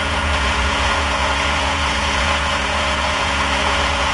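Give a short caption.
Cessna 172 Skyhawk's piston engine and propeller droning steadily in cruise, heard inside the cabin.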